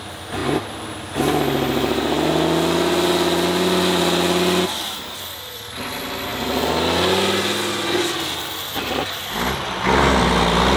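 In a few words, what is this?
truck engine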